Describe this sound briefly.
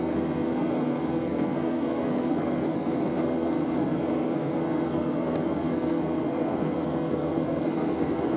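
Steady jet airliner cabin noise in flight: engine and airflow drone with a constant low hum, unchanging throughout.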